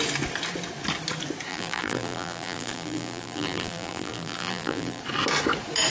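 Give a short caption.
Metal spoon clinking and scraping irregularly against a glass bowl while eating oats soaked in milk and topped with popcorn, with a few sharper clinks and some chewing of the crunchy popcorn in between.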